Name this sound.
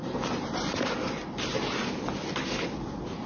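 handling noise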